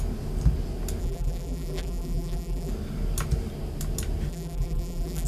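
Computer mouse clicking as objects are selected and resized in a map editor: about nine sharp clicks at irregular intervals, some in quick pairs, over a low steady hum.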